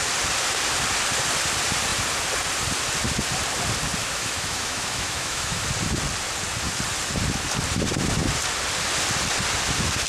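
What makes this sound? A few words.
waves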